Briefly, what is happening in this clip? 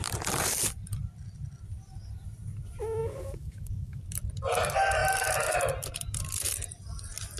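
A plastic bag crinkling and rustling as cats nose at it.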